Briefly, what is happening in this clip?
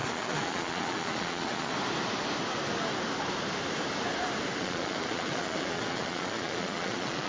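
The Nive river rushing through rapids below: a steady, even rush of white water.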